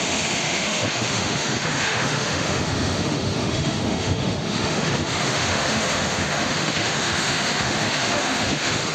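FABO ME 1645 mobile screening plant running, a steady mechanical noise with its conveyor discharging material.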